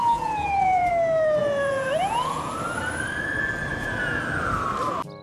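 Fire engine siren wailing: a long falling tone, then a quick rise into another slow rise and fall. It cuts off shortly before the end.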